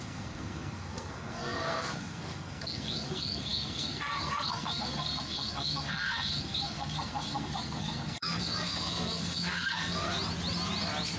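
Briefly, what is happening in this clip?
Birds calling.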